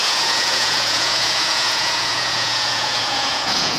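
Radio-controlled car's electric motor running at speed, a steady high whine with rushing noise, heard close up. A couple of knocks near the end.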